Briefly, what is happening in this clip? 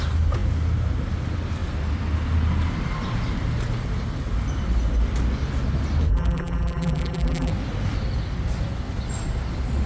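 Street traffic: cars driving along a paved city street, with a low rumble throughout.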